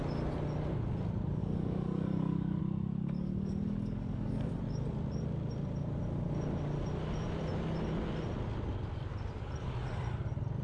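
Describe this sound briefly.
Small motor scooter's engine running while being ridden.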